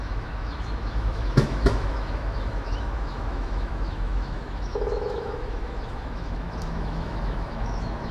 all the mornings of the ... - apr 4 2013 thu